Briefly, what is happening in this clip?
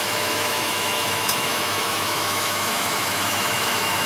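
Water-cooled stone edge-cutting machine running steadily, its motor-driven blade cutting along the edge of a clamped stone slab under a water spray: an even noise with a faint whine.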